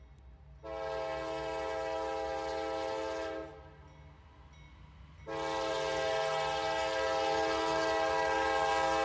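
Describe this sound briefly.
CSX diesel locomotive's air horn sounding two long blasts, each a chord of several tones.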